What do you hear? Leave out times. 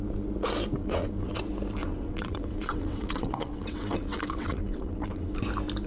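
Close-up chewing of sea snail meat in a spicy sauce: wet mouth and lip smacks and many short sharp clicks.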